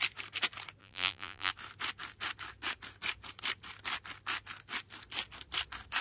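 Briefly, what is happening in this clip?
Hand-held seasoning grinder being twisted over a bowl, grinding salt and pepper.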